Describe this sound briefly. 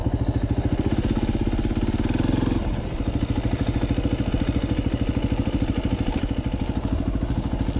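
Enduro dirt bike engine running hard as it is ridden over rough ground, its note rising and falling with the throttle and dropping away briefly several times.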